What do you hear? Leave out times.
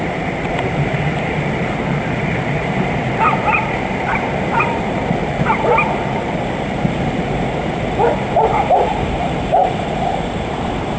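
PKP EN57 electric multiple unit rolling into the platform and braking to a stop: a steady running rumble with many short, repeated squeals from its brakes and wheels, and a few sharp clanks.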